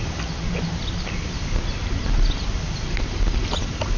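Outdoor background noise: a steady low rumble with faint, short, high chirps every half second or so, and a single sharp click about three seconds in.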